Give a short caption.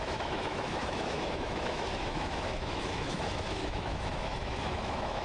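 Freight train cars (covered hoppers, autoracks) rolling past at speed: a steady, loud rumble of steel wheels on rail with clickety-clack over the rail joints.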